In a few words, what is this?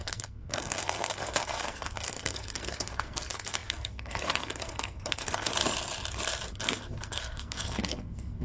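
plastic bag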